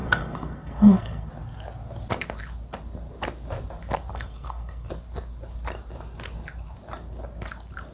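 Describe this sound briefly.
Close-up chewing of KFC french fries and sweet potato balls picked up by a clip-on microphone.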